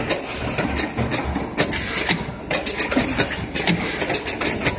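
Automatic horizontal-blind production machine running: a quick, irregular series of sharp mechanical clicks and knocks, about three or four a second, over a low machine hum.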